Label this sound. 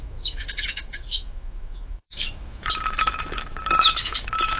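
bird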